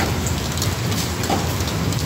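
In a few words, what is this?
thunder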